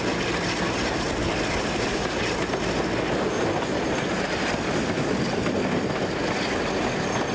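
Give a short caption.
Class 47 diesel locomotive accelerating away under power, its Sulzer twelve-cylinder engine running steadily, with the wheels clattering over pointwork and crossings.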